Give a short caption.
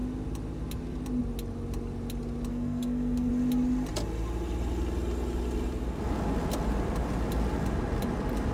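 A 1995 Toyota 4Runner pulling away from a stop, heard from inside the cabin with the window open.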